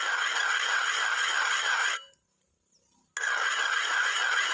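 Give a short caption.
Birdy coffee can being scraped top-down against asphalt, a steady loud rasp of metal grinding on the road surface to wear through the lid's rim so it can be opened.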